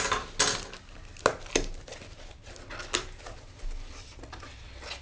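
A small cardboard box being handled and opened by hand, with a utility knife put down on the table: a run of sharp taps and clicks with scraping and cardboard rustling in between.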